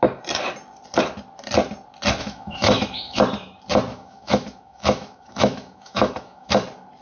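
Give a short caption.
Chef's knife chopping fresh coriander leaves on a bamboo chopping board.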